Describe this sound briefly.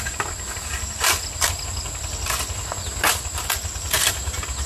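Machete striking bamboo poles.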